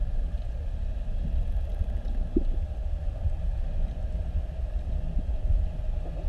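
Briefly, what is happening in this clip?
Underwater ambience from a camera in the sea: a steady low rumble of water moving around the camera, with a few faint scattered clicks.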